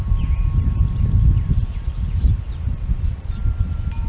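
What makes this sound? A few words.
wind chime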